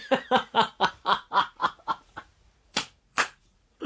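A man laughing hard, a run of breathy laugh pulses about four a second that fades out after about two and a half seconds. Near the end come two sharp taps about half a second apart.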